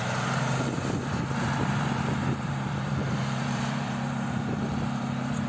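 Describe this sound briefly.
John Deere 3140 tractor's six-cylinder diesel engine working steadily under load while pulling a three-furrow reversible plough through the soil.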